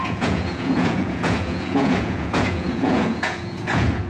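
HBY6-10 interlocking clay/soil cement brick press running, with a steady hum from its hydraulic power unit under loud clattering knocks about twice a second as the machine cycles and bricks are pushed out onto the table.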